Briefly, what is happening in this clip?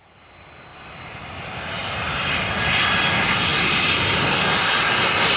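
Boeing 767 jet airliner on final approach passing low overhead.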